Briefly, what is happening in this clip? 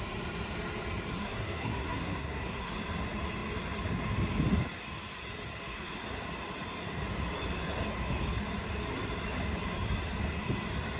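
Long freight train of coal hopper wagons rolling steadily past, a continuous rumble of wheels on rail with a faint steady whine.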